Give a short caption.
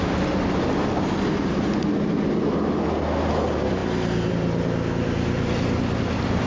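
Slow-moving train of maintenance wagons rolling over yard track, over the steady drone of a Siemens ER20 diesel-electric switcher's engine.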